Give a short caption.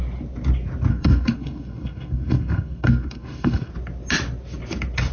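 Irregular small clicks and taps of a lock mechanism being worked by hand with a thin pick, its wooden pins knocking and sliding in the slots of black plates. A few clicks are sharper.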